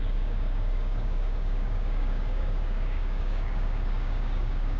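Mercedes truck's diesel engine running steadily with a deep rumble, heard from inside the cab as the truck drives slowly across the site.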